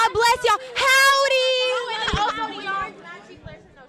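Several young women's voices calling out and chattering over each other, with one long, steadily held vocal note about a second in; the voices fade out near the end.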